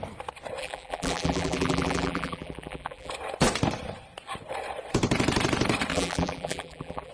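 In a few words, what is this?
gunfire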